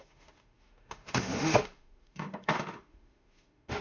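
Box cutter slicing along the top of a cardboard shipping box: one longer cut about a second in, then three short strokes.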